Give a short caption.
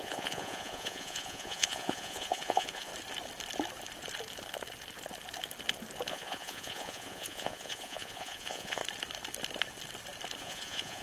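Underwater sound recorded over a coral reef: a steady wash of water movement, dotted with many faint scattered clicks and crackles, and a few louder swishes of water.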